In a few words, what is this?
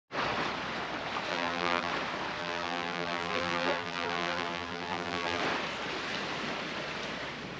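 water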